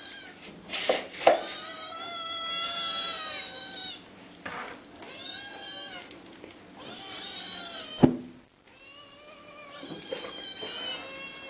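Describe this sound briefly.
Several kittens mewing over one another, high cries that rise and fall, one after another with hardly a gap. A few sharp knocks cut through.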